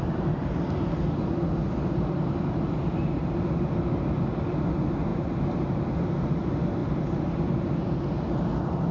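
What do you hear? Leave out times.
Steady cabin noise of a Boeing 737-800 descending to land, heard from a window seat: an even low rumble of engines and rushing air.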